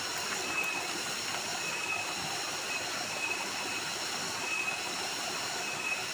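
Small waterfall splashing into a stream pool: a steady rushing hiss. A short high chirp repeats about every second or so.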